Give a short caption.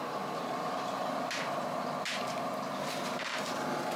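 Liebherr FKv 502 fan-cooled drinks fridge running with a steady hum. Several sharp knocks and a short clatter come from the cabinet being handled.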